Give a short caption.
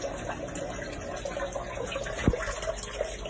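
Steady rushing, water-like noise.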